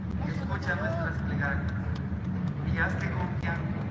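Indistinct voices, not clear enough to make out words, over a steady low rumble.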